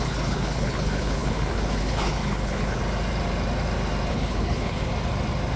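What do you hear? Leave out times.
Hustler Super S stand-on mower engine being started: a few faint key clicks.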